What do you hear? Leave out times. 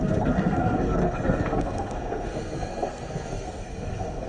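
A scuba diver's regulator breathing underwater: a short hiss on each inhalation.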